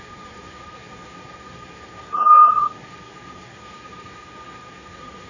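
A single steady whistled note, about half a second long, some two and a half seconds in, over a steady background hiss.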